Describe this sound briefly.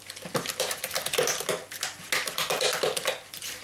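Spatula stirring and scraping cream cheese and icing sugar in a plastic mixing bowl: a couple of lone taps.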